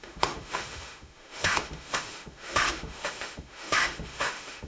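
Lie-Nielsen No. 51 shooting board plane sliding along a shooting board and shaving the workpiece, with about six quick strokes. Its freshly sharpened blade, with a 30-degree secondary bevel, is taking fine shavings cleanly.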